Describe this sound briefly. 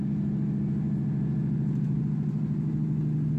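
Cummins ISL inline-six diesel engine of a 2009 Nova Bus LFS running steadily under way, heard from inside the bus. The engine note grows a little louder.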